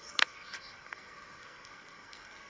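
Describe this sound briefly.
A few sharp clicks and taps.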